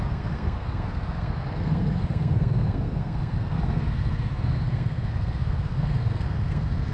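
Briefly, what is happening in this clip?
Riding a motorbike through city street traffic: a steady low rumble of wind buffeting the microphone and engine noise, with other vehicles around.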